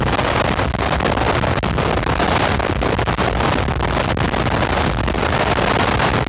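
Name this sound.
motorcycle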